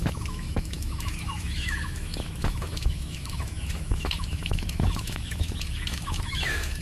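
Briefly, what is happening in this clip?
Outdoor ambience: a steady low rumble with occasional short bird chirps scattered through.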